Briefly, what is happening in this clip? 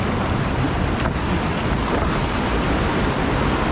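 Steady rush of whitewater in a river rapid, heard up close from a kayak sitting in the current.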